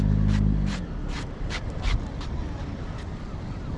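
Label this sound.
fishing reel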